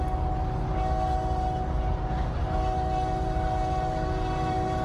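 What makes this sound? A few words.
train horn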